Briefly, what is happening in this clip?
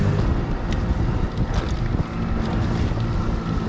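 A small motorboat under way, its engine droning steadily while the hull slaps against the chop again and again, with wind buffeting the microphone.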